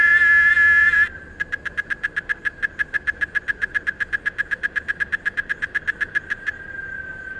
Novo Horizonte, Feira de Santana - BA, Brasil - canto da cigarra
O áudio o canto da cigarra foi gravado no mes fevereiro de 2014, no campus da Universidade Estadual de Feira.Foi utilizado para captação um microfone Sennheiser ME66, com abafador de vento, vara e uma câmera marca sony, modelo Z7, com duas entradas xlr de áudio e fone de ouvido.
Feira de Santana - Bahia, Brazil, 19 February 2014, ~09:00